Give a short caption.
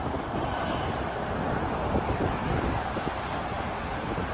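Steady jet engine roar from a Boeing 787-9 rolling out on the runway after landing, with wind on the microphone.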